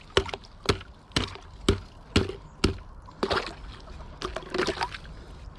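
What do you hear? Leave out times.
A hammer knocks repeatedly on ice in a bucket of frozen drinking water, breaking it up, with water sloshing and ice chunks knocking about.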